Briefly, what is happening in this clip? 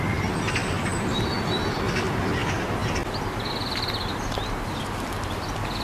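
Birds calling outdoors over a steady rush of wind.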